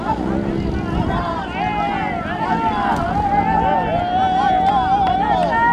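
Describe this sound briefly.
A crowd of people shouting and calling out together while heaving a crashed buggy, one voice holding a long call.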